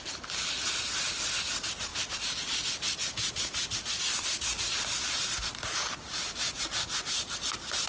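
Ink blending tool rubbed over paper through a stencil in quick, repeated scrubbing strokes, several a second, quiet and dry. A couple of light taps follow near the end.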